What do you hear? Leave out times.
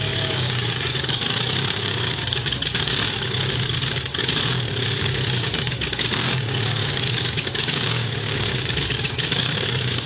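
Classic wooden motorboat's inboard engine running steadily at close range, a deep, even engine note over a wash of hiss.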